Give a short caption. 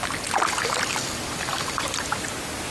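A small hooked cutthroat trout splashing at the lake surface while being played on a fly rod.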